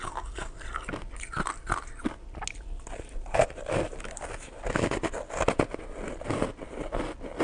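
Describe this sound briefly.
Close-miked biting and chewing of soft frozen ice dusted with matcha powder: a dense, continuous crunching.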